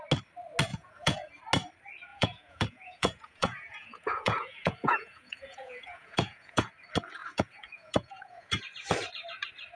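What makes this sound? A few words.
knife chopping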